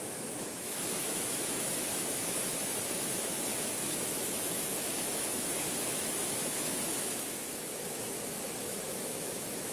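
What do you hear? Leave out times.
Shallow river rushing over rocks in rapids: a steady rush of water with no let-up.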